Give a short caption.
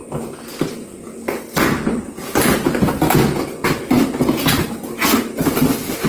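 Plastic packaging and cardboard being handled as a boxed blender is unpacked: irregular crinkling and rustling of a plastic bag and bubble wrap, with occasional knocks of the box.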